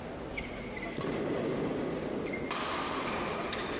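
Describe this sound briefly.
Badminton rally in a large hall.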